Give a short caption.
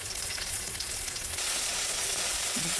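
Chicken breast frying in a little oil in a nonstick pan on medium-low heat, sizzling with fine crackles.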